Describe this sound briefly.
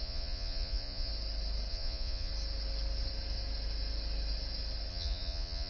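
Steady low rumble under a constant high hiss, with no distinct events.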